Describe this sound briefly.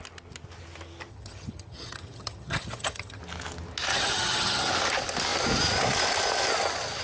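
Cordless drill spinning a string trimmer head, its motor whining and the line whirring through grass. It starts and stops in several bursts.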